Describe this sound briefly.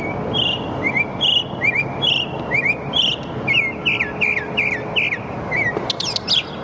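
Northern mockingbird singing: two long runs of quick, repeated down-slurred notes.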